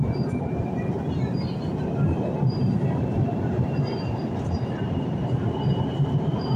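İzmir Metro train running, heard from inside the carriage: a steady rumble of wheels on rails, with a faint whine that rises slowly in pitch.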